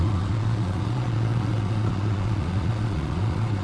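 A steady low mechanical hum over a constant hiss, with no change in pitch or level.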